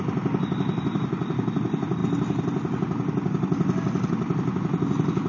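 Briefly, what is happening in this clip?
A vehicle engine running steadily close by at an even level, with a few faint clicks and clatters over it.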